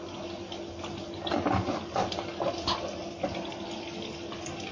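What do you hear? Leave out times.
Boiled eggs and potatoes frying in oil in a nonstick kadai.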